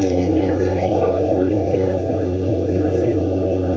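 A steady low hum made of several fixed tones that holds at an even level throughout, with no speech over it.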